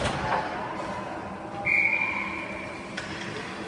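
Ice hockey referee's whistle: one steady, high, sharp blast lasting a little over a second, about two seconds in, the signal to stop play.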